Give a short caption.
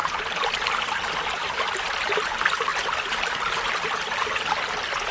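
Running water, a steady rushing noise with no breaks or changes.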